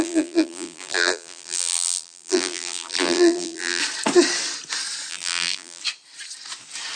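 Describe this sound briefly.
A man's short groans and huffing breaths while he cleans.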